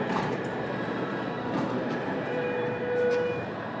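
Elevator doors sliding open with a steady rolling rumble, with a short steady whine about two and a half seconds in and a few light clicks.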